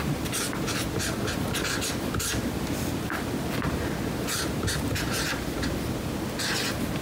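Felt-tip pen writing on lined notebook paper: faint, short scratching strokes, one for each pen stroke, with a few light ticks as the tip meets the paper.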